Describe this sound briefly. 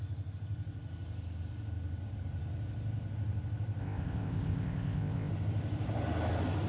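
A diesel-hauled freight train passing close.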